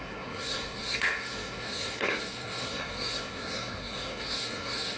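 Two sharp clicks about a second apart from the plastic case of a Viva compact powder being handled, over a faint high hiss that pulses about twice a second.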